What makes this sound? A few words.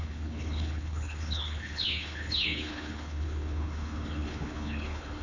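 bird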